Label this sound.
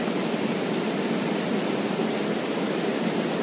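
creek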